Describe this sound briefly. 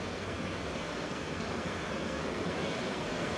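Steady rush of ocean surf, waves breaking on the beach in an even wash of noise.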